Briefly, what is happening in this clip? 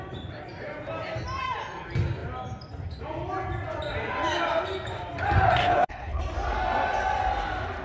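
Live game sound in a high school gymnasium: a basketball bouncing on the hardwood court, with crowd and players' voices echoing in the large hall.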